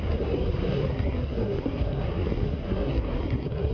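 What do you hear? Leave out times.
A motorcycle at road speed, heard from on board.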